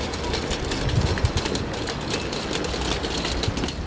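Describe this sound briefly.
Small plastic wheels of a toddler's toy stroller rattling steadily as it is pushed over brick paving.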